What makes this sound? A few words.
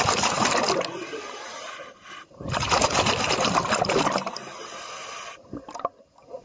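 scuba bubbles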